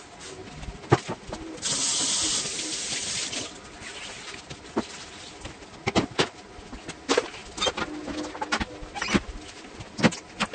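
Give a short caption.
Kitchen clean-up handling sounds: scattered knocks and clicks of items being picked up and set down on a granite countertop.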